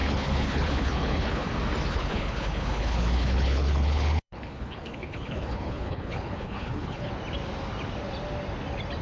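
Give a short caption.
Road traffic noise.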